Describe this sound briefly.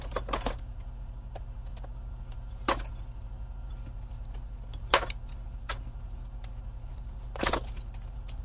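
Hand tools and loose RC car parts clinking and knocking on a workbench.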